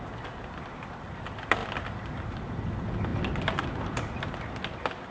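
Gusting wind heard from inside a house as a low rumble that swells about halfway through, with irregular taps of raindrops and drips striking a hard surface. One sharp tap about one and a half seconds in is the loudest.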